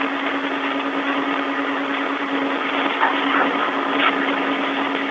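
Steady hiss of an open space-to-ground radio channel, with a steady low hum under it and a few faint clicks about two-thirds of the way through.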